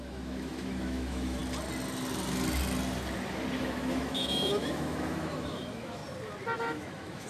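Street traffic noise: a vehicle engine running with a low rumble, a short high horn toot about four and a half seconds in, and a man's voice.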